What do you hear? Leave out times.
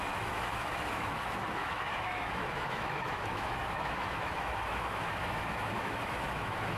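Narita Line commuter train running along the track, heard from inside the carriage: a steady rumble of wheels on the rails.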